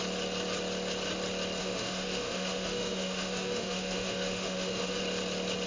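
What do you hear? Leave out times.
A Wilesco model steam tractor running: a steady, fast mechanical whirr with a constant low hum and higher whine.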